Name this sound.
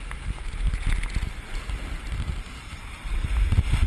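wind noise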